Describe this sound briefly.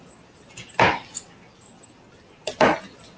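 Kitchen knife chopping ginger on a cutting board: about five separate, unevenly spaced knocks of the blade striking the board.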